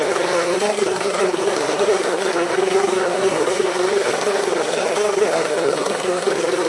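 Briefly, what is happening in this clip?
RCGF 15cc two-stroke gasoline model-aircraft engine running steadily at a low break-in speed, turning a three-blade propeller. It is loud and holds an even note without revving up or down.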